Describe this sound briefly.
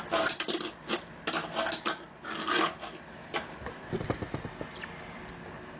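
Tech Deck fingerboard clacking against a desk, rail and ramp during finger tricks: a string of sharp clicks and taps as the board is popped, lands and hits the obstacles.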